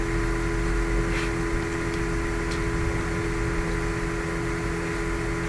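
Steady electrical hum, mains hum picked up by the recording setup, with two faint clicks about one and a half and two and a half seconds in.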